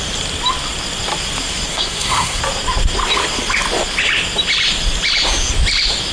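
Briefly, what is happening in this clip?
Birds chirping in a short run of quick calls over a faint, steady insect drone.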